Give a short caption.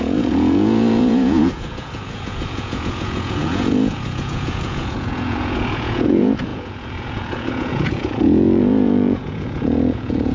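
Single-cylinder two-stroke engine of a 2019 KTM 300 XC-W TPI dirt bike under way, the throttle opened in repeated bursts of revving and shut off between them.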